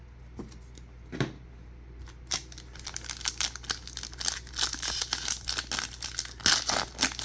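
A sealed baseball card pack's wrapper is pulled open by hand. After a couple of soft handling clicks, the wrapper crinkles and tears from about two and a half seconds in, in a dense crackle that is loudest near the end.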